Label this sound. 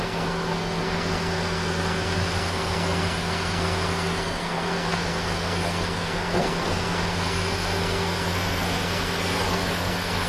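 bus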